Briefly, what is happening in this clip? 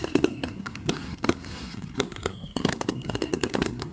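Fireworks finale: aerial shells going off in a dense, unbroken run of bangs and pops.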